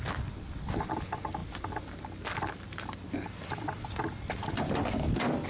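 Footsteps crunching on gravel with irregular clicks and handling noise, then the driver's door of a Citroën C2 being unlatched and opened about four and a half seconds in.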